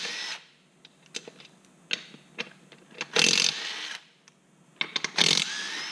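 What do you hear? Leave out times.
Yellow cordless power tool spinning the lug nuts off an ATV's front wheel.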